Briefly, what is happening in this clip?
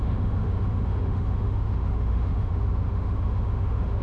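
Light airplane's piston engine and propeller running steadily at low power, heard inside the cabin as a low drone.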